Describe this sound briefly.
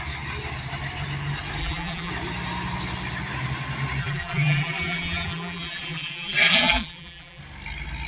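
Diesel engine of a tandem-axle dump truck pulling away and driving off, with a high whine that rises and falls with the revs.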